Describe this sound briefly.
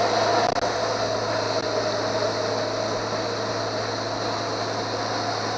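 Small motorboat's outboard motor running steadily under way, with water and wind noise.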